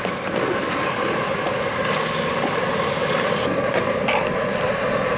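A large pot of rice water at a rolling boil, bubbling steadily, with a few light clicks from a metal perforated skimmer against the pot. The rice is being parboiled for biryani and is about seventy percent cooked.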